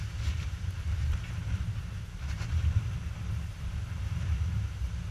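Wind buffeting the microphone in an uneven low rumble that surges and fades, with surf breaking on rocks as a fainter wash behind it.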